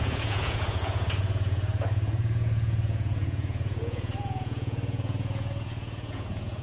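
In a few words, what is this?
motorbike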